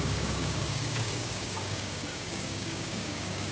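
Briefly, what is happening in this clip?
Chopped onions sizzling steadily in hot oil in a non-stick wok as they are stirred with a wooden spatula.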